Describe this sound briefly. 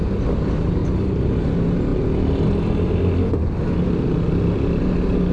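BMW G310GS motorcycle's single-cylinder engine running under way.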